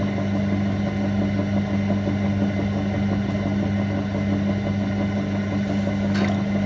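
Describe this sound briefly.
Electric potter's wheel running at a steady speed: a constant low hum from its motor, with a few faint ticks.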